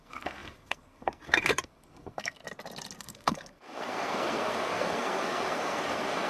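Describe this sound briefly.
A steady rush of water.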